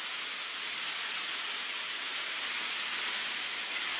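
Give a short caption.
Steady hiss of hard little snow pellets falling on the frozen ground and brush.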